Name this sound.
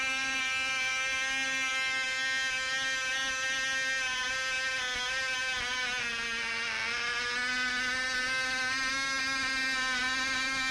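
model engine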